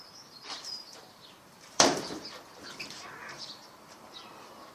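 A single sharp knock about two seconds in. Short, faint high bird chirps sound in the first second.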